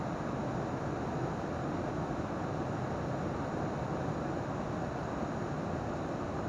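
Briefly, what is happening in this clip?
Steady noise of an ATR 42-500's twin turboprop engines, propellers and airflow heard inside the cockpit, an even rushing drone with faint steady tones and no changes.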